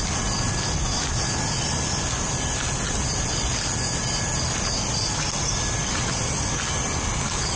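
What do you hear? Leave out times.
Crickets chirping in steady pulsed trains over a constant hiss, picked up by a compact camera's built-in microphone.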